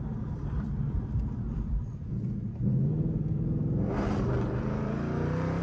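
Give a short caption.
The 5.0-litre V8 engine and exhaust of a 2023 Ford Mustang Mach 1, heard from inside the cabin while driving.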